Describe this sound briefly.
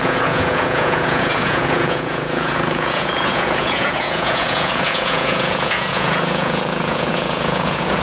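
Road-works machinery.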